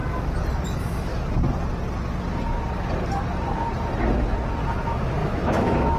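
Car driving slowly in heavy traffic: a steady low rumble of engine and road, one short thump about one and a half seconds in, and a louder burst of hiss near the end.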